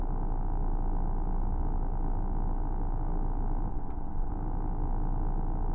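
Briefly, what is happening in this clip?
Steady low hum of a bus engine and cabin heard from inside the bus while it sits in slow traffic.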